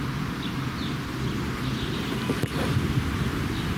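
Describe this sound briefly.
A football struck hard from a free kick.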